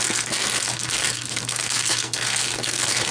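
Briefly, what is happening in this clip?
Clear plastic bag crinkling steadily as it is pulled open and a small vinyl figure is unwrapped.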